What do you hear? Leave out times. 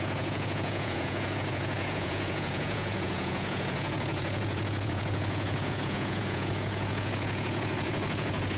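Chevrolet LT1 small-block V8 in a 1970 Chevy C-20 pickup, running after being fired up for the first time in years.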